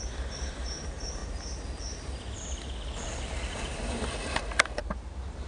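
A small forest songbird calls a run of six short, high notes at about three a second, then two higher notes. A single sharp click comes near the end, over a steady low rumble.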